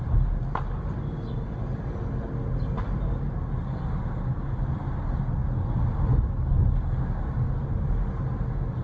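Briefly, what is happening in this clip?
Steady low engine and road noise of a car driving slowly, heard from inside the cabin.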